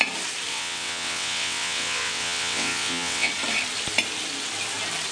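Rava-coated Bombay duck (bombil) shallow-frying in oil on a heavy iron tawa: a steady sizzle. A steel spatula knocks and scrapes against the pan a few times as the pieces are turned.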